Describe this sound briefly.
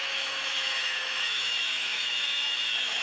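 Angle grinder with a cut-off wheel cutting through a steel nail used as a rivet pin, a steady loud grinding hiss over the motor's whine.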